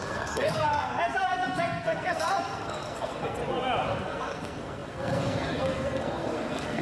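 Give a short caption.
A basketball bouncing on a hardwood gym floor and sneakers squeaking as players run, with players' and spectators' voices calling out, echoing in a large sports hall.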